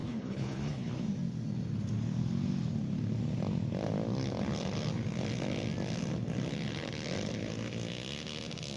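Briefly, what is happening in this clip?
Racing engines running hard and revving on a dirt circuit, rising and falling in pitch as they pass.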